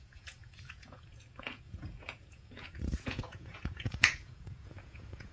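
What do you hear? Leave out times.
Kitten chewing and biting pieces of baked chicken: faint, irregular wet chewing clicks.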